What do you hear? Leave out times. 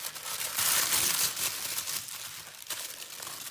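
Tissue paper rustling and crinkling as hands unfold and pull it apart.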